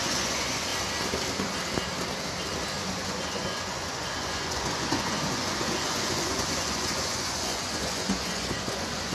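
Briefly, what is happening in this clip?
O scale model trains rolling on three-rail track, a steady rumble and hiss of wheels and motors.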